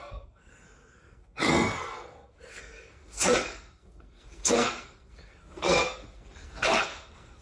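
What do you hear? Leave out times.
Sharp, forceful exhalations, one with each hook thrown while shadowboxing.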